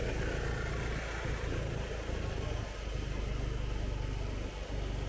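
Steady low rumble of riding a motorbike through city street traffic: the bike's engine and tyre and road noise, with other scooters running close by.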